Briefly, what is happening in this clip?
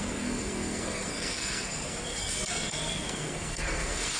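Light clicks and clinks of motorcycle parts being handled by hand, wiring connectors and the plastic airbox under the seat, with a few sharp clicks over steady background noise.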